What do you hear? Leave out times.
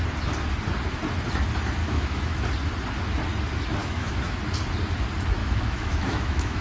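Steady rain falling, a dense even patter with occasional sharper individual drops, over a constant low rumble.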